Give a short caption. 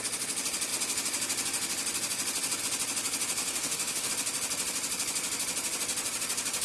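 Air-over-hydraulic bottle jack on a workshop press, its air pump chattering in a fast, steady rattle as it drives the ram down to press a new bush into a radius arm.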